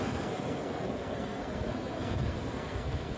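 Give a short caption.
Ocean surf breaking over shoreline rocks: a continuous wash of waves.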